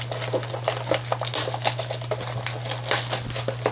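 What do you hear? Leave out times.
Plastic wrapping and card packs of a Panini Mosaic basketball blaster box being torn open and crinkled: irregular crackles and tears.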